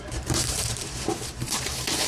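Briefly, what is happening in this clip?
Hands handling and opening a sealed cardboard baseball trading-card box: crinkling and tearing of the wrapping with a series of irregular sharp taps and scrapes of cardboard.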